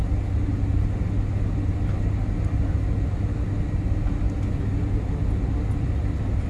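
Steady low rumble inside an airliner cabin on the ground after landing: engine and rolling noise while the plane taxis.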